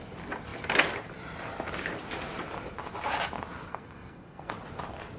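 Diamond painting canvas and its clear plastic cover film rustling and crinkling as hands smooth and handle it, in several short rustles, the loudest about a second in, with a few light clicks near the end.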